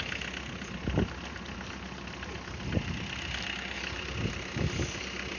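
Truck engine idling steadily, with four short low thumps about one, three, four and a half and five seconds in.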